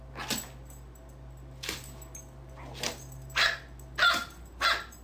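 A dog barking in short, sharp barks, about seven of them, coming closer together and louder in the second half.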